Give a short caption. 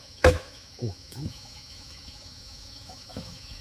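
Hand-tool work.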